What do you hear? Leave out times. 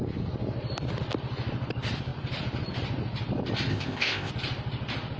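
Small motorcycle engine running steadily while riding along.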